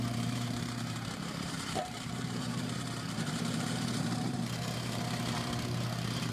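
Belle vibrating plate compactor's small petrol engine running steadily at working speed as the plate compacts a fresh patch of asphalt pellets, with a brief dip in the sound about one and a half seconds in.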